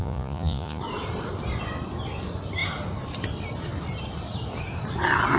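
Backyard ambience: faint, scattered bird chirps over a steady low noise, with a brief louder rustling noise about five seconds in.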